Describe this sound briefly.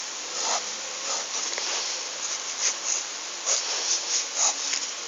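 Black felt-tip marker drawing short strokes on lined notebook paper: a series of brief, faint scrapes over a steady hiss.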